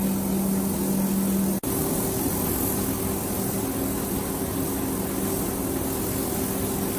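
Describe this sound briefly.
Compressed-air spray gun hissing steadily as it sprays finish onto carved wood, over a steady low hum.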